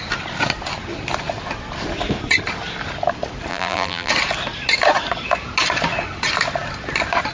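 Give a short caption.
A metal spoon stirring and scraping chunks of raw jackfruit through spice paste in a metal pot.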